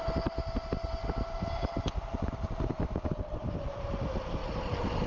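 Wind buffeting the microphone of a riding Uberscoot 1000W 36V electric scooter, over its electric motor's steady whine. The whine drops in pitch from about three seconds in as the scooter slows from 20 mph into a sharp turn.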